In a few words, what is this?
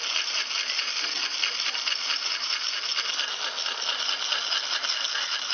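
model locomotive motor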